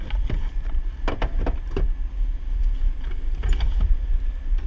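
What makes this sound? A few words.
tools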